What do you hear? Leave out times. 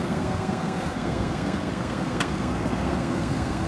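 JCB 3DX backhoe loader's diesel engine running steadily under hydraulic load as the backhoe arm digs soil, its note shifting slightly. A few sharp metallic clanks from the bucket and arm.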